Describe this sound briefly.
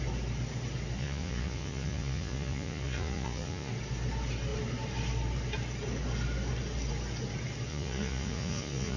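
Pork belly and squid sizzling steadily on a hot tabletop grill plate, over a steady low hum, with a few faint clicks as chopsticks turn the meat.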